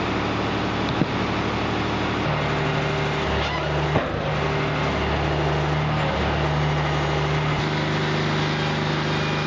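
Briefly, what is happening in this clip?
Wood-Mizer LT40 hydraulic portable band sawmill running steadily, engine on, with a few short knocks and a few abrupt shifts in the sound as the clips change.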